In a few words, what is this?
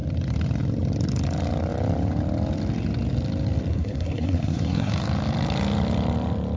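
motorcycle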